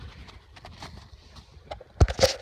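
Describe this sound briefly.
Snow crunching and tent fabric rustling as the tent's outer flap is pulled out from under packed snow, in irregular scrapes.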